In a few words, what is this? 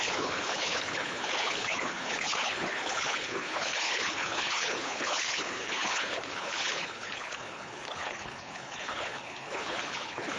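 footsteps in water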